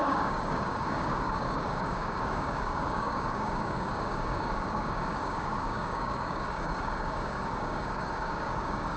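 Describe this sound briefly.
Steady road and engine noise of a car driving on a highway at about 70 km/h, heard from inside the cabin.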